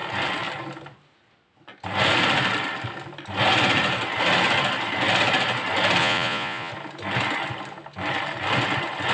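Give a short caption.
Black domestic sewing machine stitching a blouse neckline.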